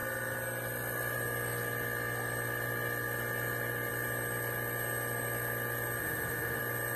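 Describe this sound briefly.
Hermetic air-conditioner compressor running with a steady hum, pumping air into a converted fire-extinguisher tank as the tank pressure climbs.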